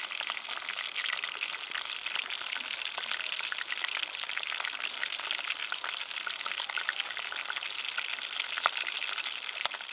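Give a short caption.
Whole red fish frying in hot oil in a pan, a steady sizzle full of fine crackles.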